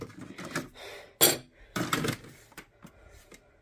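Hard plastic clacks and clicks of a Keurig Duo coffee brewer being handled as its lid is shut down over the pod. The sharpest clack comes about one and a half seconds in, with lighter clicks near the end.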